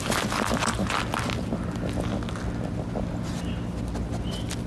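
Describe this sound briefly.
Scattered crunching and crackling on gravelly ground with dry leaves and weeds as a Pomeranian noses and paws around.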